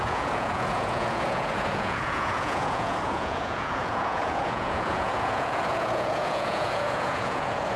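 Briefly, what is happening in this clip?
Scania truck on the road: engine running steadily under road and tyre noise.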